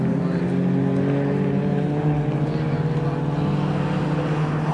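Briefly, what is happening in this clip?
Race cars' engines on the circuit, several at once, revving up and falling away through the gears as they lap.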